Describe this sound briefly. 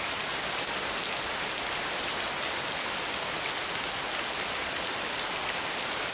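Steady medium rainfall: an even hiss of rain with many fine drop ticks mixed through it.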